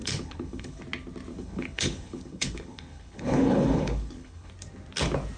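Steel jaws of a three-jaw lathe chuck being handled on the chuck body: sharp metal clicks and knocks, about five, with a longer scraping sound about halfway through.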